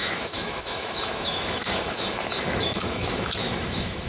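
A small songbird repeating a short, high, falling whistle about three times a second, faint and steady. A few sharp clicks sound in between.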